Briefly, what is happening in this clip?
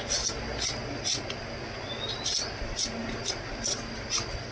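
Large kitchen knife cutting and paring the tough outer parts off a fresh bamboo shoot.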